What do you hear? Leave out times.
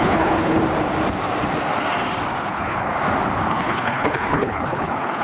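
Continuous motorway traffic heard from a bridge above.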